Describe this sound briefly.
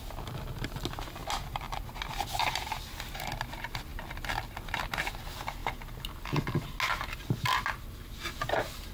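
Hard plastic display case handled with cotton-gloved hands: scattered clicks, knocks and scrapes as the clear acrylic cover is worked off its black base and set down.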